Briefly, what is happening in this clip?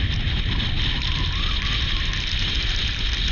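Strong wind buffeting the camera microphone.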